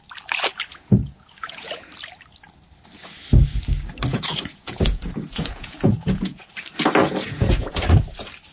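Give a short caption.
Irregular thumps and knocks from a dogfish being lifted aboard a small fibreglass boat and handled on the deck. A few sharp clicks come first.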